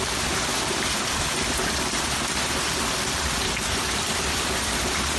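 Heavy rain falling steadily: an even hiss with faint scattered drop ticks.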